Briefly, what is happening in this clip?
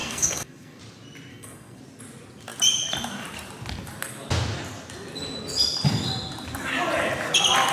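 A table tennis ball clicking back and forth off bats and the table in rallies, in a large sports hall, with voices in the background.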